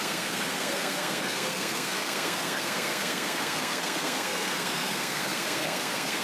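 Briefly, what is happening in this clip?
Shiraito Falls, a broad curtain of many thin streams spilling over a low rock wall, rushing steadily, with faint voices of people underneath.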